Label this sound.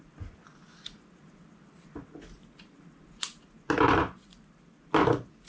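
adhesive tape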